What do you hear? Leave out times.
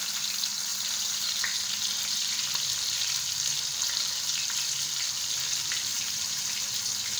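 Chopped onions sizzling steadily in hot oil in a kadhai.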